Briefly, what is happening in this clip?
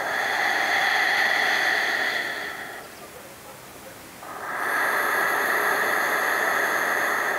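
A person's deep, slow breathing close to the microphone.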